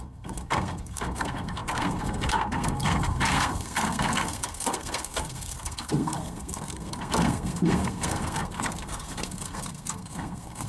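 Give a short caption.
Water splashing and dripping as a net fish trap is hauled up out of a reservoir into a small boat, with scattered knocks and rattles of the trap against the boat.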